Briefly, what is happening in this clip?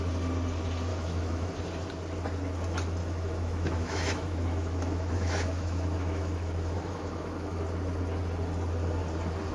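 Steady low background hum, with a few faint soft clicks scattered through it.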